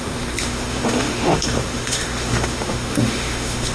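A man chewing a mouthful of food close to the microphone, with soft mouth sounds and scattered small clicks.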